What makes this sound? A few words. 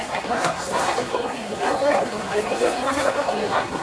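crowd voices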